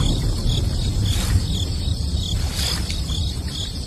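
Insects chirping steadily at about two chirps a second, over a low rumble of outdoor ambience.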